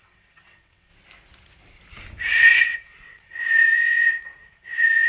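Three short whistled notes, each held at one steady pitch for under a second, about a second apart.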